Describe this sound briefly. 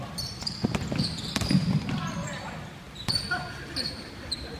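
A basketball being dribbled and bouncing on a wooden gym floor, with sharp sneaker squeaks.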